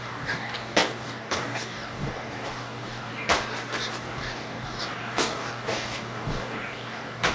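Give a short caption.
Feet landing on and around a folding gym mat during a jumping exercise.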